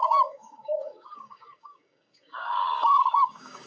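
Zebra dove (perkutut) cooing: a phrase of quick, rolling coo notes at the start, fainter notes after it, then a second, louder phrase about two and a half seconds in. This is the local perkutut call used as a lure for other doves.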